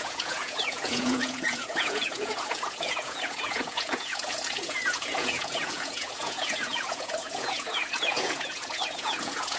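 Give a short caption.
Water running from a hose into a plastic basin and splashing onto wooden boards while hands are washed in it, with chickens clucking.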